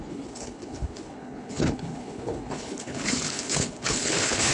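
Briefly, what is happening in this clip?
A cardboard shipping box being opened and unpacked: scattered scrapes and tearing.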